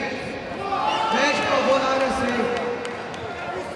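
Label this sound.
voices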